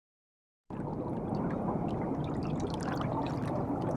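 Silence for about the first second, then a steady rush of moving water with faint bubbling crackles, growing slightly louder.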